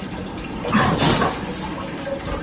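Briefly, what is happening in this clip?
An English bulldog and a border collie playing together, with scattered short dog noises and scuffling on blankets and a tile floor.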